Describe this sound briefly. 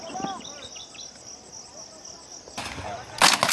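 Gunfire.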